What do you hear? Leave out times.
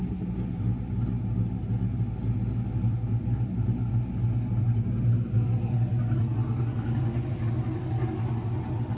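1999 Pontiac Trans Am WS6's 5.7 L LS1 V8 with aftermarket PRC cylinder heads and a 224R camshaft, idling through its dual exhaust. It runs steadily.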